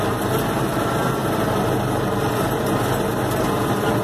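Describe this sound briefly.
Universal 650 tractor's four-cylinder diesel engine running at a steady speed.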